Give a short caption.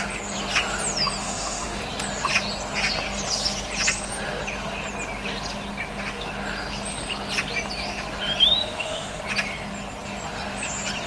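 A flock of starlings chattering: many short overlapping whistles, clicks and rising and falling chirps, over a faint steady low hum.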